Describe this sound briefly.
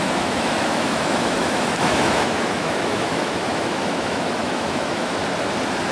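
Ocean surf.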